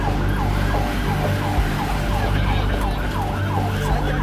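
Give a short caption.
Ambulance siren wailing in rapid rising-and-falling sweeps, heard from inside the moving ambulance over the steady drone of its engine.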